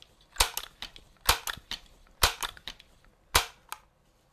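Crosman 2100 Classic multi-pump air rifle being pumped to charge it with air for a shot. Four sharp clacks of the pump lever come about a second apart, each followed by a few smaller clicks.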